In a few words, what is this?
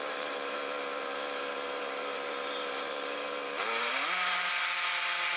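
bandsaw mill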